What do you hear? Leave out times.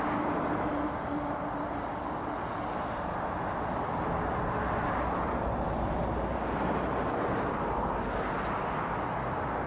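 Road traffic: lorries and cars passing at speed, their tyre noise swelling and easing as each goes by, with the low drone of heavy truck engines at times.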